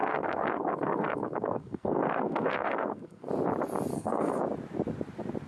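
Wind blowing in gusts, each a second or so long, separated by short lulls.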